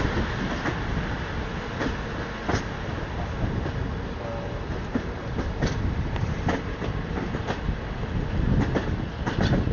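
Passenger train carriage running along the track, heard from the carriage window: a steady rumble with irregular sharp clacks of the wheels over the rails.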